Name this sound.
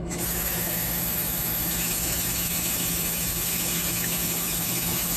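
running water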